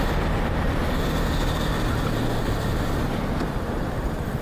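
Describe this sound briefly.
Motorcycle engine running while riding at city speed, heard with wind and road noise on the bike-mounted camera's microphone; the engine note shifts a few times as the speed changes.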